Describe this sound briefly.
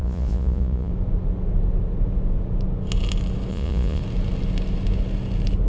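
Car cabin noise while driving: a steady low engine and road rumble with a constant hum.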